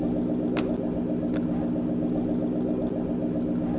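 Car engine idling steadily, with a couple of faint sharp clicks in the first two seconds.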